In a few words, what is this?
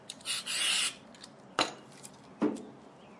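aerosol can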